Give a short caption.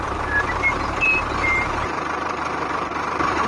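Small battery-powered gear motor of a homemade toy tractor running steadily, a gritty whirr with a thin high whine, as it tows a loaded toy trailer over sand. A few short high chirps come over it.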